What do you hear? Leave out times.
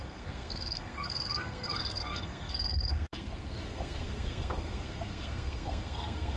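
Small birds chirping in short repeated notes over a low background rumble.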